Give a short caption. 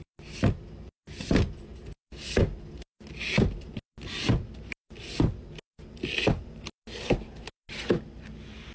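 Books handled on a shelf: light taps and one thud as paperbacks are stacked.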